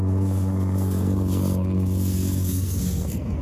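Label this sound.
engine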